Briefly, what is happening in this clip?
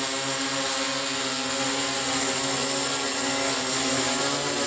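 The eight electric motors and propellers of a large OFM GQuad-8 octacopter hovering, a steady many-toned buzz.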